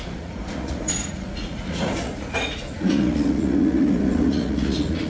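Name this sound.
machine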